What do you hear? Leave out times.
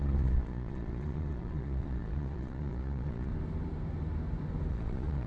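Car driving along, heard from inside the cabin: a steady low engine and road rumble with tyre noise.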